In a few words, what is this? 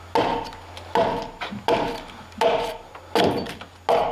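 axe chopping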